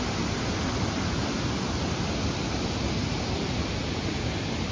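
Steady rush of flowing water from the cascades and pools of Kuang Si Falls.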